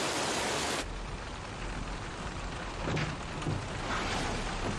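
Steady hiss of rain that drops suddenly to a quieter, duller hush about a second in, with a few soft taps after.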